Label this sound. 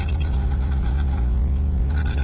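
tit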